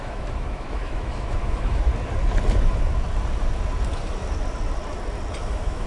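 Riding noise of a bicycle on an open road: wind rumbling on the microphones over the hum of the ride, growing a little louder about one and a half seconds in.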